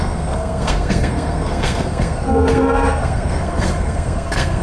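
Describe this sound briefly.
Passenger train running on the ghat line, heard from the coach: a steady rumble with irregular clicks of the wheels over rail joints and a thin steady wheel squeal.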